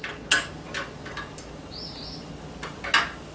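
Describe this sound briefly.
Metal clinks and knocks from handling metal tools and parts.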